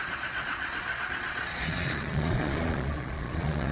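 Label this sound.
car engine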